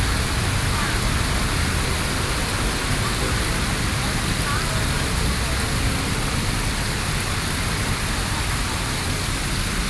Sec., Keelung Rd., Xinyi Dist., Taipei City - Traffic noise